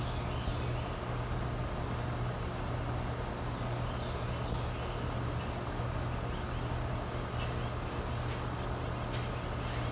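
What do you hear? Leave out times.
Crickets chirping steadily in a continuous chorus, over a steady low hum, with a couple of faint knocks.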